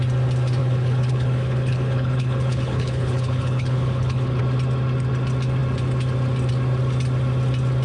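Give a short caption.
A machine's engine running steadily at one constant speed, a deep drone with no change in pitch.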